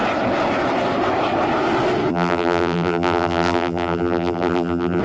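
Fighter jet's engine noise, loud and steady, as the jet flies overhead.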